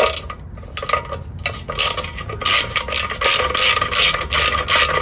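Socket ratchet wrench clicking as a bolt on the motorcycle's oil tank mount is backed out: a few scattered clicks, then from about two and a half seconds in a fast, even run of about five clicks a second.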